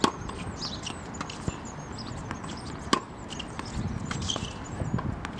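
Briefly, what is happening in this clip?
Tennis balls struck by a racket in a forehand rally.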